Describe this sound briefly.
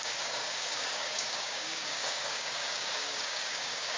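Heavy rain falling: a steady, even hiss with occasional sharp ticks of single drops.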